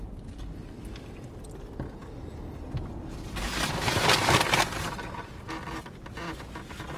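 Paper rustling and crinkling, most likely a paper napkin being pulled out and unfolded, loud for about a second and a half starting nearly three and a half seconds in, followed by a few small handling clicks.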